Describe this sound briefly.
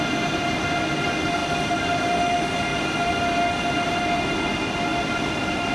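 ICE 3 high-speed electric train pulling out slowly: a steady whine of several tones from its electric traction equipment over wheel and running noise.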